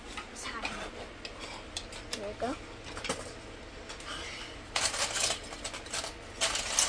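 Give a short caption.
Plastic Lego bricks clicking and knocking as they are handled on a plastic toy workbench.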